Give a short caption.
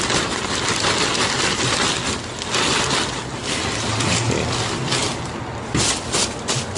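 Foam packing peanuts pouring from a plastic bag into a cardboard box: a steady clattering rustle of light foam pieces with crinkling of the bag.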